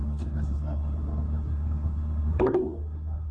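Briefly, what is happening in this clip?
Low, steady rumble of a car driving in town, engine and road noise heard from inside the cabin.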